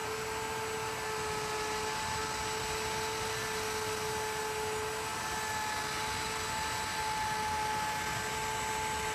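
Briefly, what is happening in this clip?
CNC router spindle running, a steady high whine over loud noise as its pointed bit carves into a small piece of wood.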